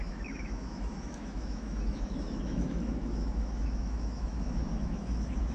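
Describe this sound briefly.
Steady high-pitched insect chorus.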